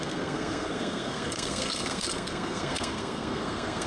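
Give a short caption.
Rushing water of a swollen, high creek: a steady rush of flow.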